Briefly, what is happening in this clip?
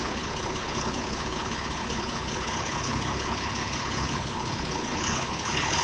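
MAN Lion's Classic city bus's MAN D0826 LOH six-cylinder diesel engine idling, heard from inside the cabin.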